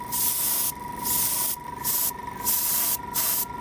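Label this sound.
airbrush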